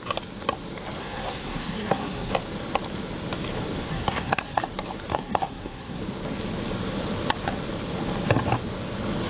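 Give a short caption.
Curry paste frying in hot oil in a wok, sizzling while a spatula stirs it.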